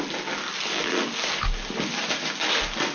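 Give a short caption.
Packaging being handled: a cardboard box shifted about and black plastic wrapping rustling and crinkling as it is pulled out, in irregular bursts with a few dull knocks.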